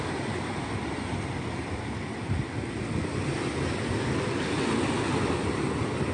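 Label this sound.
ocean waves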